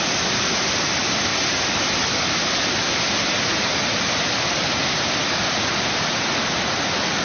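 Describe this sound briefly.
Waterfall pouring in a broad curtain over a low, straight crest onto rocks and churning through rapids below: a steady, loud rush of water.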